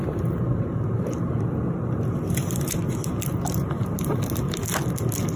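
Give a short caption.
Pages of a hardback book being handled and turned: paper rustling and crackling with scattered small clicks, in bursts.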